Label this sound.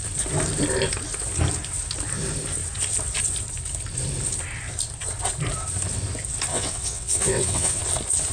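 pig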